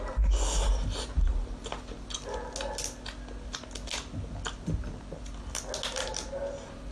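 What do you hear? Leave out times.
A cooked rock lobster's shell being cracked and peeled apart by hand: a run of sharp crackling clicks and snaps.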